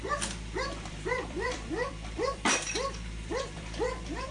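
A dog barking over and over, about two to three barks a second, over the steady hum of a mini excavator's engine. About two and a half seconds in, a single sharp crack as the excavator bucket presses down on a ceramic toilet.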